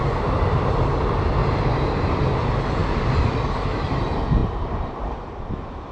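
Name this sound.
passenger train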